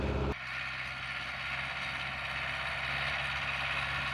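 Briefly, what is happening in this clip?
International 844S tractor's four-cylinder diesel engine running steadily under load while pulling a harrow, growing louder as it draws closer.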